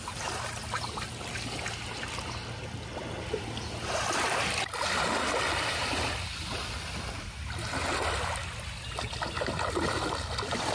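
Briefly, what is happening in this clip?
Small waves washing up on the beach.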